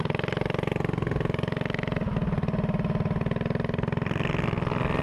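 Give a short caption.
Minibike's Honda GX160 single-cylinder four-stroke engine running hard at high revs, heard from the bike itself.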